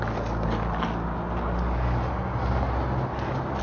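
An engine idling steadily, a low continuous hum with outdoor background noise.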